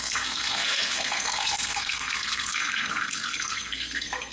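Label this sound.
dripping liquid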